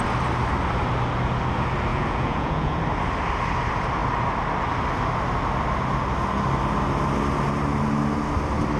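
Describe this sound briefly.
Road traffic heard from a moving bicycle: engines of passing cars and buses running steadily over continuous road noise.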